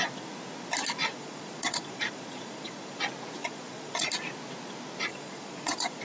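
Computer mouse button clicking: four close double clicks, with softer single clicks between.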